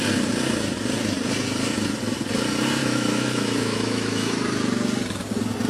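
Dual-sport motorcycle engine running steadily and loudly.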